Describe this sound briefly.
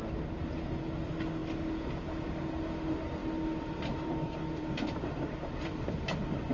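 Seibu 2000 series electric commuter train running, its traction motors humming over the rumble of the wheels, with regular clicks of the wheels over rail joints.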